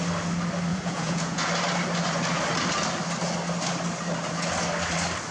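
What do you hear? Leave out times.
Hydraulic excavator's diesel engine running steadily under load while its demolition attachment tears into a building, with crunching and scraping of sheet metal and debris and several louder crashes.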